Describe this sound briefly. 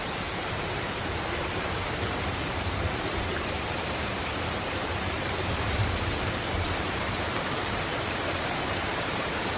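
Steady rain falling on garden foliage and pavement: an even, unbroken hiss.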